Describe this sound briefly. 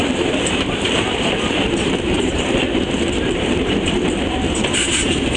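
Steam locomotive under way, heard from inside its cab.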